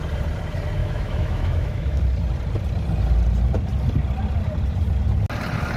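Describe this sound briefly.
Agrale-based motorhome's engine running steadily while driving, heard from inside the cab, with tyre and road noise. The road noise gets louder and rougher at a few points.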